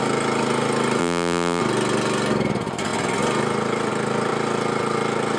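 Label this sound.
generator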